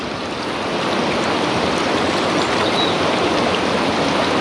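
Small river rushing over a rocky riffle: a steady noise of running water that grows a little louder about a second in.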